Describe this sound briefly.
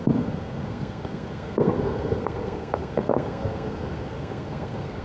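Aerial firework shells bursting in the distance: about eight sharp bangs, each trailing off in a brief rumbling echo.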